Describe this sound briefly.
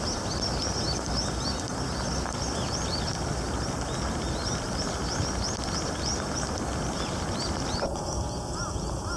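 Small birds giving many short, high chirps over a steady rush of stream water.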